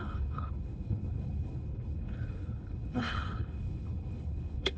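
Steady low rumble inside a car cabin, with a woman's soft breathing and a breathy sigh about three seconds in, and one sharp click near the end.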